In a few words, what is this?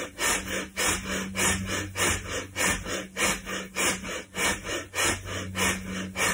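breathing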